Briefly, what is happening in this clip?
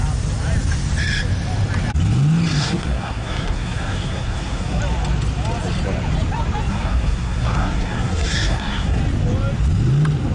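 Jeep Wrangler engine running with a steady low rumble, revving up in short rising bursts several times as it crawls over dirt and log obstacles. Background voices are heard underneath.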